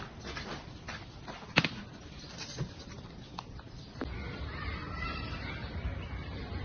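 Hand scooping and spreading soil mixed with broken brick rubble in a brick planter: scattered scrapes and sharp clicks of stone and brick fragments, the loudest about two seconds in. About halfway through this gives way to a steady low rumble with faint wavering tones above it.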